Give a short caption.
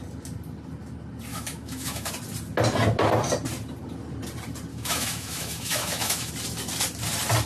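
Bamboo tubes and hand tools handled on a wooden workbench.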